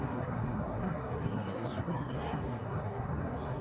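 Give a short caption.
Outdoor ambience.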